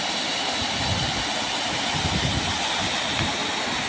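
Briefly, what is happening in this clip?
Canal water pouring out through a gate outlet and churning into the channel below: a steady, even rush of falling water.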